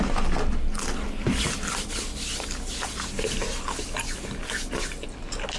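Crunchy biting and chewing of a Mexican pizza's crisp fried tortilla layers: a run of short, sharp crunches.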